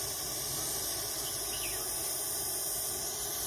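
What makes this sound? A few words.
snake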